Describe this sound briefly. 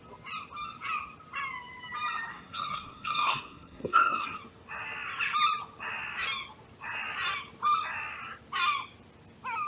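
Carrion crows cawing over and over, harsh calls following one another closely for most of the stretch.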